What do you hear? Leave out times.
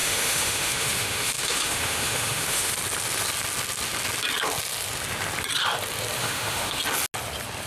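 Stingray pieces and leafy greens sizzling in a wok, stirred with a spatula that scrapes and knocks against the pan now and then.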